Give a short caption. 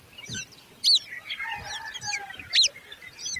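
Nestlings chirping and begging while an adult bird feeds them at the nest: many short, high chirps.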